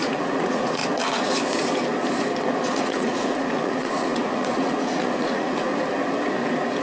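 Soft handling sounds of a saucy breaded-chicken sandwich being held and squeezed, with a short noisy rustle about a second in as the loudest sound, over a steady background hum.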